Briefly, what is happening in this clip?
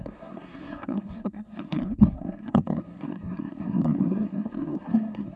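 Snowboard sliding over snow, heard through a camera mounted on the board's nose.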